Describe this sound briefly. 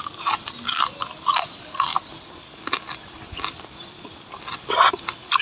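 A person chewing a mouthful of food.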